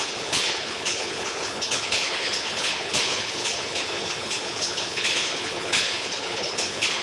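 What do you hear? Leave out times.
Steel-ball skew rolling mill running as a red-hot steel bar feeds through its rolls: a steady loud machine noise with frequent, irregular sharp metallic clanks and rattles.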